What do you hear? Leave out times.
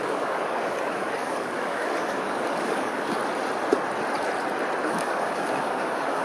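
Steady rushing, lapping water noise with no break.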